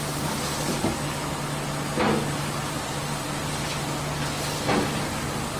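Steady low hum and hiss of room tone, broken by two short light clinks, one a little before halfway and one near the end, as a metal spoon touches a porcelain cup while scooping pudding.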